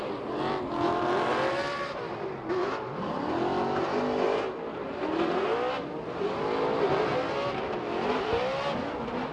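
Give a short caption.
Drift cars' engines revving hard, their pitch repeatedly sweeping up and down as the throttle is worked, over the screech and hiss of spinning tyres.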